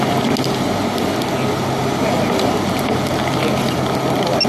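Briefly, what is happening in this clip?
Sewer inspection camera rig being fed down a sewer pipe: a steady hiss and low hum, with a few sharp clicks and knocks as the push cable goes in.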